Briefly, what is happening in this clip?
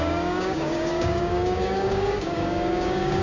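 Kawasaki Ninja H2R's supercharged 998 cc inline-four accelerating flat out, heard from on board.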